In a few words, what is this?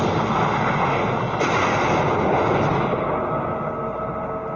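film soundtrack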